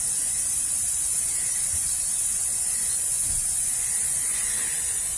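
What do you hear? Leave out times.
Compressed air hissing steadily out of the slackened union nut on the air line of a Citroen C4 Grand Picasso's rear air suspension spring, as the pressurised airbag is slowly vented before removal.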